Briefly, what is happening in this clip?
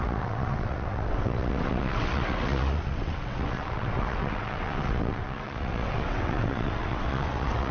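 Steady road traffic passing close by on a bridge: engines of cars, three-wheelers and motorcycles swelling and fading over continuous tyre noise.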